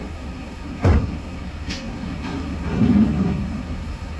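Pickup truck idling steadily, with one sharp clunk about a second in and a short swell in the engine sound around three seconds in as the truck is about to back away from the dismounted plow.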